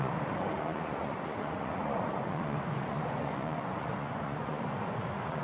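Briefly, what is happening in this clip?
Twin-engine jet airliners at takeoff power during climb-out.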